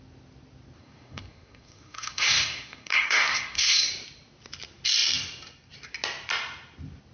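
Small plastic craft-bead cases handled and opened: a few sharp clicks and about five short, scratchy plastic rattles, starting about one and a half seconds in.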